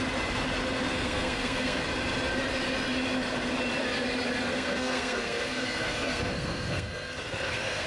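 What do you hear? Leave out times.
Intermodal freight train's well cars rolling past on the rails.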